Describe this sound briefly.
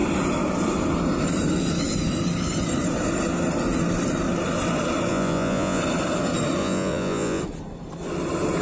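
Gas stove burner running with a steady hiss under a wok of diesel being heated.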